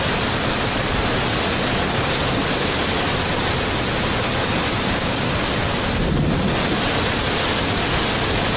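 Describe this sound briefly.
Heavy rain falling steadily, an even hiss of dense drops.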